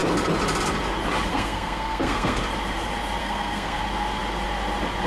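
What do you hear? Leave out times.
Aoimori Railway 701-series two-car electric train running between stations, heard from the conductor's position inside the train. A steady running noise with a few constant tones.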